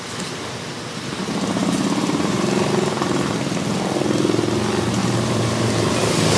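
Typical industrial lockstitch sewing machine running, its needle stitching an embroidered motif into skirt fabric; quiet at first, it speeds up and gets louder about one and a half seconds in, then runs on with small changes in speed.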